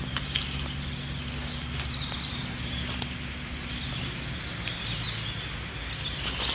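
Steady low outdoor background noise, with a small bird singing runs of short high notes from about half a second in and again near the end.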